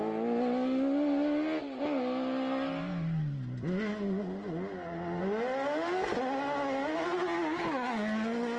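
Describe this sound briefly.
Off-road rally buggy engines at high revs, the pitch climbing and dropping back repeatedly through gear changes. This comes as a string of separate passes cut one after another.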